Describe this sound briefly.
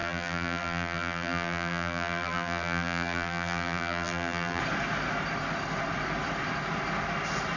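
EMD SW1500 switcher's 12-cylinder diesel engine idling steadily while the locomotive rides the turning turntable, with a few light clicks scattered through.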